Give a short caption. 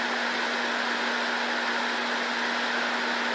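Steady whir of a running fan with a low, even hum underneath, unchanging throughout.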